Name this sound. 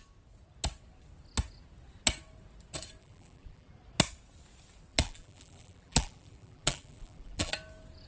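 hoe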